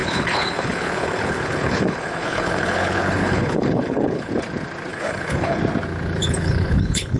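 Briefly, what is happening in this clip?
A van's engine running steadily under load as it slowly tows the long bandsaw-mill trailer, with about half a dozen sharp knocks and clanks from the trailer frame along the way.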